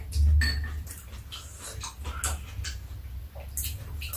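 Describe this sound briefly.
Eating sounds at a meal of soup: metal spoons and chopsticks clicking and scraping against bowls in scattered irregular clinks, with slurping and chewing.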